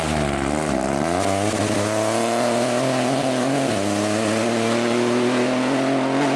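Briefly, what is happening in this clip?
Rally car engine at full throttle, revs climbing and dropping back at each gear change through a run of quick upshifts.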